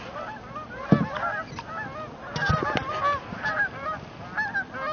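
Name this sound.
goose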